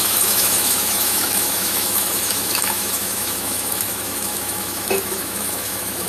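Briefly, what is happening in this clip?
Tamarind extract poured in a steady stream into a hot iron kadai of spiced fish pieces, splashing and bubbling in the pan.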